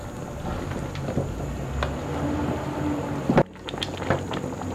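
Beef nihari bubbling in a large pot as a wooden spatula stirs it: a steady bubbling hiss with scattered small pops and knocks, and one sharp click about three and a half seconds in.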